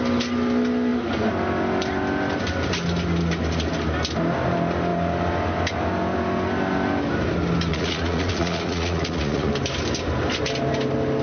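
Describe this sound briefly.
Rally car engine driven hard, heard from inside the cabin: the pitch climbs through each gear and drops at the shifts. Gravel rattles against the underbody.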